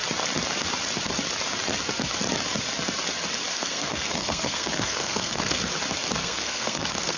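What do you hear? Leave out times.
Steady heavy rain falling on forest foliage: a dense, even hiss of countless drops with no letup.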